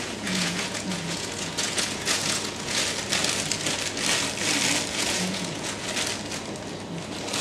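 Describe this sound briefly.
Plastic bag of dry brownie mix crinkling and rustling as the powder is poured out of it into a glass mixing bowl, in uneven bursts of crackly noise.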